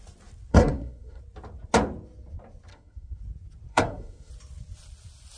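Three heavy metallic thunks, the second about a second after the first and the third about two seconds later, each leaving a brief ring: the steel hood of a 1980s Chevy K30 truck being banged against a stuck hood latch.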